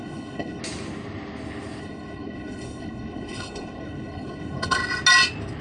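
A wire fan cage being lifted and moved on a concrete floor: light scrapes and rattles over a steady low rumble. About four and a half seconds in, two short, loud, high-pitched sounds with a ringing edge stand out.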